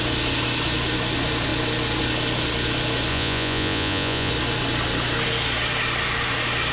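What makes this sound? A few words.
belt grinder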